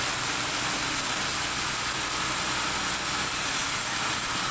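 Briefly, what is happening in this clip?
Table-mounted circular saw running steadily with a high whine while wood slats and branches are fed through the blade and cut.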